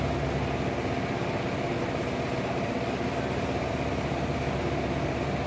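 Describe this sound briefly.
Large band sawmill running steadily with an even machine hum, not cutting.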